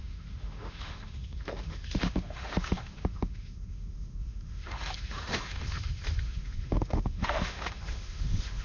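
Shallow water splashing and sloshing in irregular bursts, over a steady low rumble.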